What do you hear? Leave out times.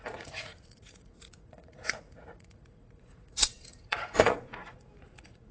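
Hands handling an acrylic 3D-printer bed assembly and a plastic zip tie on a table: scattered light clicks, knocks and brief rustles.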